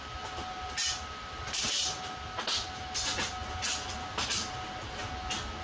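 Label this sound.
arc welder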